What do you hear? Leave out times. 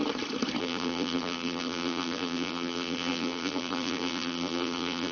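Water running steadily.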